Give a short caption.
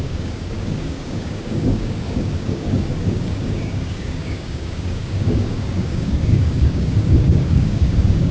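Thunder breaks suddenly and rolls on in a long, deep rumble that swells and fades several times.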